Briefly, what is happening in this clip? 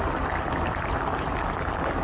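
Pot of pork spareribs boiling in water, bubbling and popping steadily.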